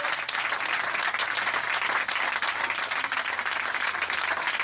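A group of people applauding, a dense patter of many hands clapping.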